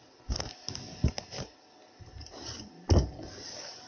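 Handling sounds of a die-cast metal toy tow truck, a 1978 Matchbox Super Kings Peterbilt: a few light clicks and knocks of its metal and plastic parts, then a louder knock about three seconds in as it meets the workbench, followed by a short scrape.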